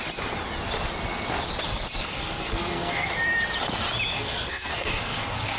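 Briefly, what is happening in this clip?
Outdoor ambience with birds calling: scattered short chirps and whistled notes.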